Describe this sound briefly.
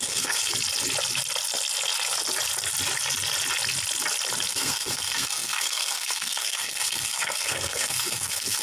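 Spice-coated fish frying in hot oil in a kadhai: a steady sizzle with scattered pops and crackles.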